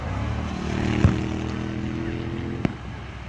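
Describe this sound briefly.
Aerial firework shells bursting at a distance: a string of about seven sharp bangs at irregular intervals.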